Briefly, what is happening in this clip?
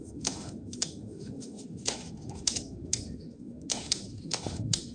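QiYi Skewb puzzle being turned by hand: irregular plastic clicks and clacks as its corner layers twist and snap into place, coming in quick runs.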